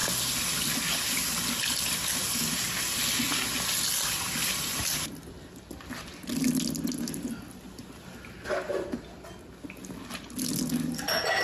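Kitchen tap running into a stainless steel sink, the stream splashing over wet hair bundles as they are rinsed. About five seconds in, the steady rush drops away abruptly, leaving quieter splashes and drips.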